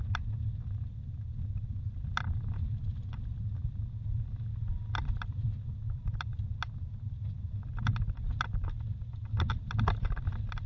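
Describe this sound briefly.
A vehicle driving over a rough dirt forest road, heard from inside the cabin. There is a steady low rumble from the engine and tyres, with frequent short rattles and knocks as it jolts over the bumpy surface.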